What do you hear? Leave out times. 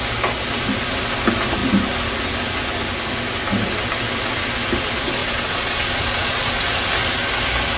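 Sliced onions and celery frying in freshly added olive oil in a skillet: a steady sizzle.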